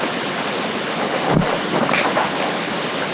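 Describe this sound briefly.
Trading cards being handled and flipped by hand, giving three sharp clicks.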